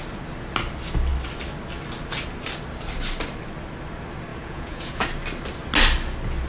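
Trading cards handled and flipped through by hand: faint scattered ticks and slides of card stock, with one sharp snap about five and a half seconds in.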